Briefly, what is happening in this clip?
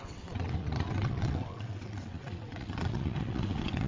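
City street traffic.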